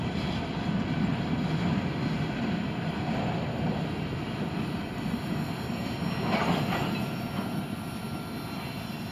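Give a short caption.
Freight cars of a CSX manifest train, loaded open hoppers and a tank car, rolling past on the rails with a steady rumble of wheels.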